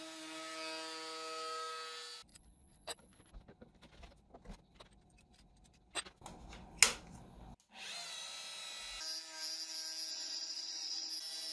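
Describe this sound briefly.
Makita compact router used as a milling spindle.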